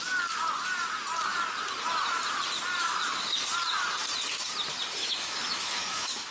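Guinea pigs squeaking: a quick run of short chirping squeaks, each rising then falling, that thins out after about four seconds, over a steady hiss.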